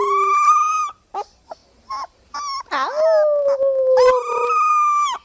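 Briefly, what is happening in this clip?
A puppy howling: two long, drawn-out howls that sink slowly in pitch, with short yelps between them.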